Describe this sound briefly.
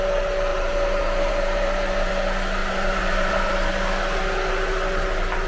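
Steady mechanical whirring hum of a running machine, with a few steady tones beneath it.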